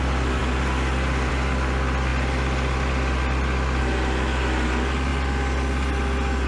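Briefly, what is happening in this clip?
Kubota L4701 tractor's diesel engine running steadily while it pushes snow.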